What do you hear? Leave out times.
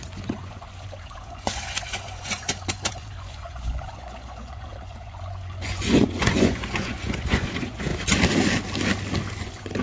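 Small gravel ballast tipped and spread from a hand trowel onto garden-railway track, the stones rattling in repeated bursts of quick clicks.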